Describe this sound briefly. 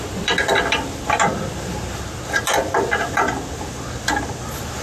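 Steel wrench clicking and clinking on the bandsaw mill's wheel-adjusting bolts as they are loosened to re-track the blade. The sharp metal clicks come irregularly, some singly and some in quick clusters.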